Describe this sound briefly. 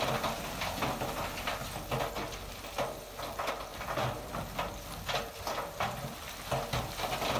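Loose stone and rock clattering and grinding in a dense run of small knocks, with a heavy diesel engine running underneath.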